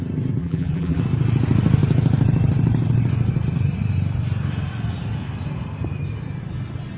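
A motorcycle engine passing on the road, growing louder to a peak about one and a half to two and a half seconds in, then fading.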